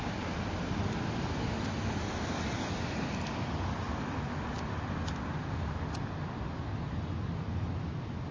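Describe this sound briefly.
City street traffic: cars passing steadily, a continuous rumble of engines and tyres.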